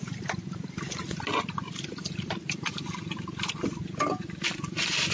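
Small knife cutting a red onion on a wooden board: scattered light, irregular clicks and taps over a faint steady low hum.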